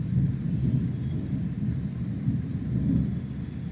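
Low, uneven rumbling background noise with a faint steady high-pitched tone over it.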